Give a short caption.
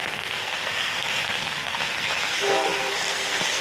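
Locomotive air horn on an approaching train, sounding a chord of several notes.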